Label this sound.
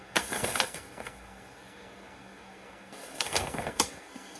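paper bag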